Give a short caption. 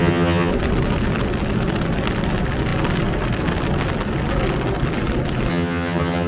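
Rain pattering on an umbrella and a wet street, mixed with the low rumble of road traffic.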